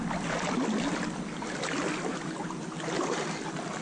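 Water sloshing and splashing with irregular steps of someone wading through a shallow creek, the loudest splash about a second in.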